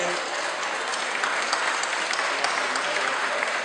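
Audience applauding, a steady clatter of many hands clapping.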